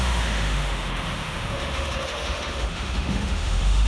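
Engine of a Ford flatbed tow truck rumbling as the truck drives slowly past, with a faint whine falling in pitch. The rumble swells again near the end.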